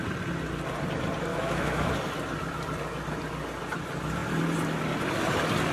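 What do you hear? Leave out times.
Lada Niva's engine running as the car drives through swamp water and mud.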